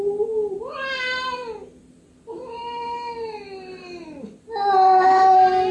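Domestic cats yowling at each other in three long, drawn-out calls that fall in pitch at the end. The last and loudest starts about four and a half seconds in. It is the hostile warning of a resident cat meeting a newly introduced one.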